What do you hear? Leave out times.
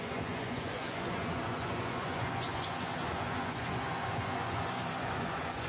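Preferred Pack PP-5600 automatic L-bar sealer and shrink tunnel running: a steady machine hum and blower noise.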